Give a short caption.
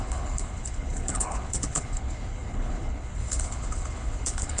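Typing on a computer keyboard in quick bursts of key clicks with short pauses between, a few keystrokes sharper than the rest.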